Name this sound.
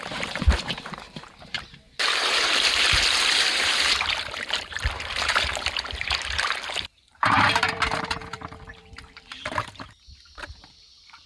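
pouring water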